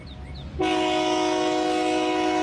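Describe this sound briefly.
EMD GP9 diesel locomotive's multi-chime air horn sounding four blasts: two long, one short, one long. This is the standard grade-crossing warning signal. The diesel engine's low rumble is heard between blasts.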